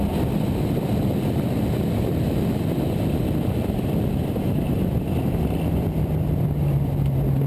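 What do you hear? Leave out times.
Vintage British race car's engine running hard on track, heard from the open cockpit over wind noise.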